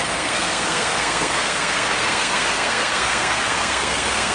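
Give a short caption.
Steady rush and splash of flowing water in hot spring pools, with a small cascade pouring into a pool.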